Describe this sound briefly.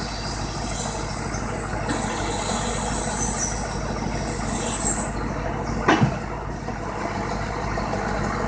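Timber lorry's diesel engine running steadily to drive its hydraulic log-loader crane.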